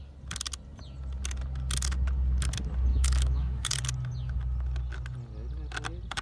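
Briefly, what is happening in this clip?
Wind rumbling on the microphone, with a handful of sharp plastic clicks and knocks as the side cover of a Parkside cordless chainsaw is pushed onto its bolt and worked into place. Birds chirp faintly.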